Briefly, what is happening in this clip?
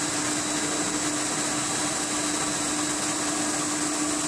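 Plastic film pelletizing line running: a steady, unchanging machinery hum with one constant tone under an even hiss.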